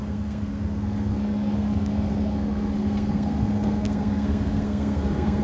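Boat engine running steadily with a constant low hum and rumble, dipping briefly near the end.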